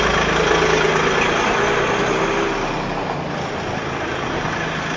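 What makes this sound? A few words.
car engine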